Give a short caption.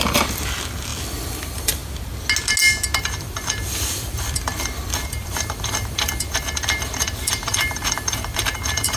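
Small metal clicks and clinks of bolts being handled by hand at a torque-tube flange on a rear axle.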